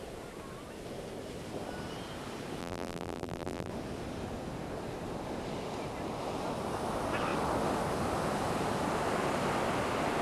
Soundscapes > Nature
beach morning - 12.22.23
Waves break on the shore, and other voices can be heard in between waves. Santa Cruz, California